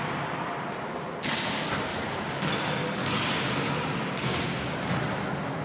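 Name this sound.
volleyball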